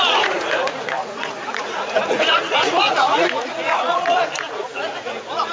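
Several indistinct voices of football players and spectators calling out and chatting at once, overlapping in short shouts.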